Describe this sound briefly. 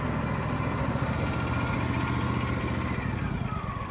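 Wood-Mizer LT40 sawmill engine running while its hydraulics work the log.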